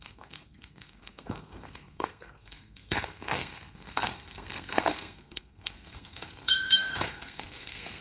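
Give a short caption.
Clear plastic shrink wrap crinkling and tearing as it is peeled off a cardboard box, with irregular rustles and crackles.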